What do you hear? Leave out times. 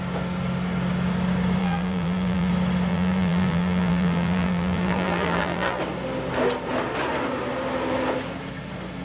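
Engine of a wick-drain (prefabricated vertical drain) installation rig running. Its revs fall as it opens and hold steady.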